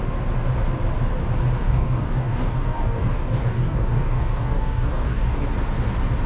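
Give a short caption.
Rubber-tyred Kanazawa Seaside Line automated guideway train running along its concrete guideway, heard inside the car: a steady low rumble from the tyres and running gear.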